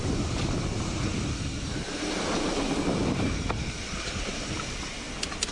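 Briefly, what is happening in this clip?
Mountain bike riding fast down dirt singletrack: a steady rush of wind and tyre noise.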